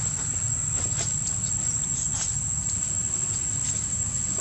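Steady high-pitched insect drone over a constant low rumble, with a few short crackles in the dry leaf litter, the loudest near the end.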